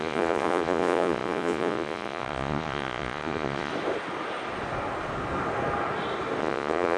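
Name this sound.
jet airliner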